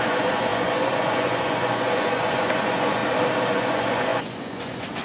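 Steady whirring hum of a running electric motor, which cuts off suddenly about four and a half seconds in, leaving a quieter background hum like a fan.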